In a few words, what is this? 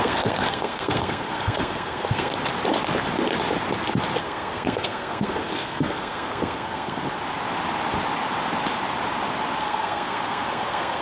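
footsteps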